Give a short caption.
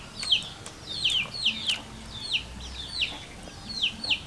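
Young chickens peeping continuously.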